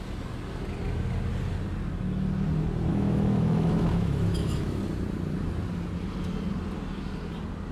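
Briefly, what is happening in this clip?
Road traffic passing close by: a steady rumble.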